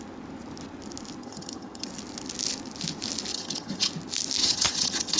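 Plastic wrap around a trading card crinkling and crackling as a knife blade slits and works it open. It is quiet at first, then the crinkling picks up about halfway through and is loudest near the end.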